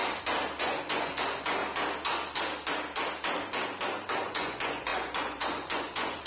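Hammer driving a chisel against a 1970 Valiant's steel firewall in fast, even blows, about four a second, each strike ringing off the sheet metal; the blows stop near the end.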